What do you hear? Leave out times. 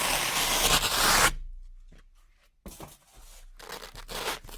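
Velcro (hook-and-loop) strips being ripped apart, a series of crisp tearing rips.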